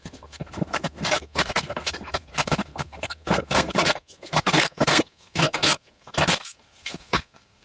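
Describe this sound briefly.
Galvanized steel panels and their bolts being handled and fitted by hand: irregular small metallic clicks, taps and scrapes that come in bursts with short pauses.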